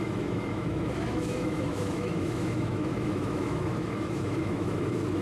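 Halogen convection oven running while roasting, its fan giving a steady hum with a faint constant high whine.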